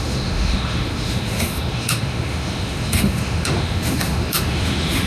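Handheld leather skiving tool shaving down a leather strip on a stone slab to thin it: faint scraping with a handful of sharp clicks, the loudest near the end.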